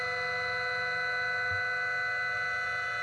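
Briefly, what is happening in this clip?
CNC milling machine running a thread mill through aluminium under flood coolant, heard faintly as a steady whine made of several held tones over a light hiss.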